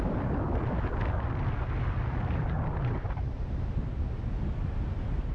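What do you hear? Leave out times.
Wind buffeting the microphone.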